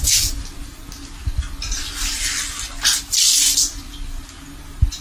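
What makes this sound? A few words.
water tap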